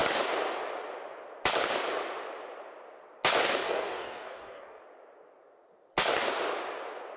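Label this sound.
rifle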